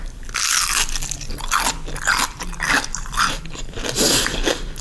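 Bite into a crisp fried onion ring about half a second in, then a run of crunches as it is chewed.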